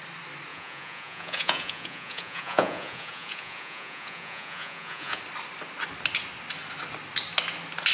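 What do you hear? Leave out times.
Utility knife cutting and prying a square opening out of a PVC box: scattered sharp clicks, snaps and knocks, a few of them loud, over a faint low hum.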